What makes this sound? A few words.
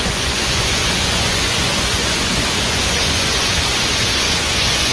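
rain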